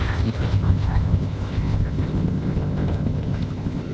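Wind buffeting the camera microphone: a loud, uneven low rumble with a fainter hiss over it.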